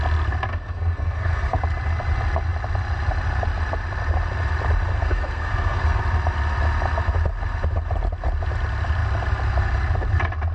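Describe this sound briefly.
Motorcycle engine running steadily at road speed as a continuous low drone, heard from on the bike with road and wind noise.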